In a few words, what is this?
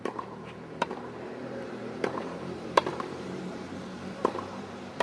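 tennis racket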